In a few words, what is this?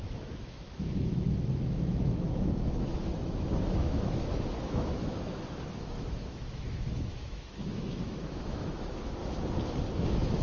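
rain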